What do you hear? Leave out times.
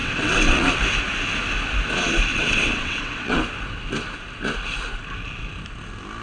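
KTM 250 SX two-stroke single-cylinder engine heard from the rider's helmet camera, revving up and down repeatedly as the dirt bike is ridden around a motocross track.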